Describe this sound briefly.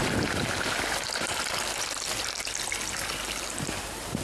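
Water poured from a bowl into a clay pot of hot frying masala paste.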